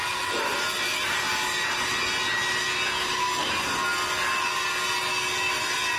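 A power tool at work, making a steady rasping noise over a constant hum, unchanged throughout.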